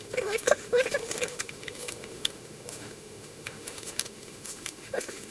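Scattered light clicks, taps and rustling of gloved hands and metal parts as a fuel rail with new injectors is worked down into place on a GM 3.6 V6 engine.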